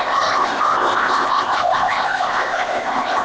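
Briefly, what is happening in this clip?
Several people laughing and chuckling together.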